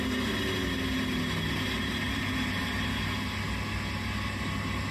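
Sun 504 distributor tester running steadily, its drive motor spinning a Lucas distributor at constant speed with a continuous mechanical hum.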